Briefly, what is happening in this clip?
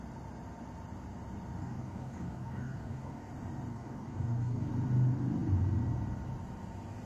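Bosch front-load washing machine spinning its drum on the spin cycle, set to 1,000 rpm: a steady motor hum and drum rumble.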